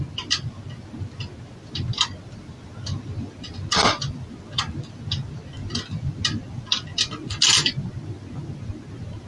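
Light, irregular metallic clicks and ticks of a wing nut being turned and handled on the hardware of a Honeywell EnergySmart electric radiator heater, with two louder clacks about three and a half and seven and a half seconds in.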